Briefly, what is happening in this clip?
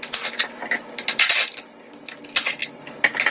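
Short bursts from a cordless impact driver running out the timing belt cover bolts, with metal clinking and clattering as bolts and parts are handled.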